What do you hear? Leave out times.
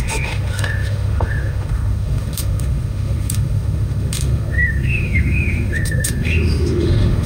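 Small birds chirping in two short runs of quick notes, with sharp clicks and snaps of a knife cutting cauliflower florets from the head, over a steady low rumble.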